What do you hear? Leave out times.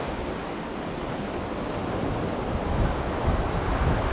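Fast brown floodwater rushing down a walled channel and river: a steady, dense rush of water.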